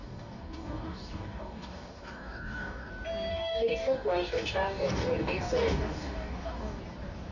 Soundscapes > Urban
TTC Streetcar announcement reminding riders to "Please Look Right for Traffic Before Exiting" on a 506 Carlton streetcar. Recorded with iPhone 14 Pro Max, on September 27 2025.